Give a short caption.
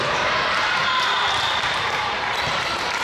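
Echoing ambience of a busy indoor volleyball tournament hall: volleyballs being struck and bouncing off the floor in scattered sharp thuds across several courts, over a steady wash of indistinct voices.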